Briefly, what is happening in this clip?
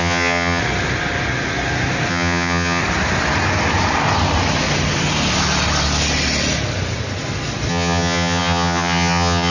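Outdoor road traffic: a constant low rumble.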